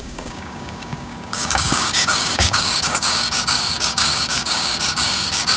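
Hands pressing and rubbing a foam puppet head against its glued mouth plate, a scratchy rustling of many quick small rubs that starts about one and a half seconds in.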